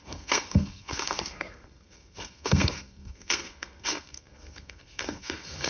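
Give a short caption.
A brick-built puzzle cube being turned by hand: plastic clicks and scraping rattles as its layers rotate and the plastic bricks knock together.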